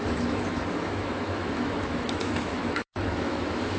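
Milk pouring from a plastic pouch into a stainless steel pot, over a steady background hum. The sound cuts out briefly about three seconds in.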